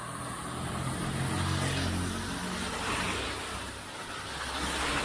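Road traffic passing close by: engine and tyre noise swell to a peak about one and a half seconds in, fade, then swell again more softly near the end as a second vehicle goes past.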